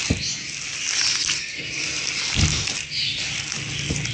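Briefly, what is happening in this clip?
A hand squeezing and kneading mashed boiled potato with spices in a bowl: soft, irregular squishing and crackling, with scattered sharp clicks.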